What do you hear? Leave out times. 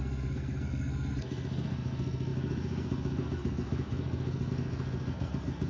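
Yamaha WR155R's single-cylinder four-stroke engine running steadily at idle, freshly reassembled and serviced, on its first test run after the rebuild.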